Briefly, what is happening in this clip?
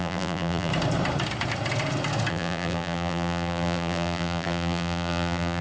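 Mitsubishi Pajero's engine running under load as the SUV is winched and crawls up a washed-out sandy track.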